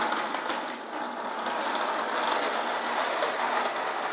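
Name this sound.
model train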